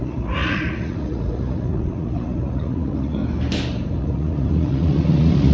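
Steady low hum of a room fan, with two brief breathy hisses, one about half a second in and a sharper one just before four seconds.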